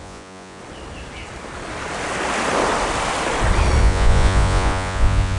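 Rough seas rushing and breaking around a sailboat under sail in about 40 knots of wind, swelling over the first few seconds. From a little past halfway, heavy wind buffets the microphone with a deep rumble.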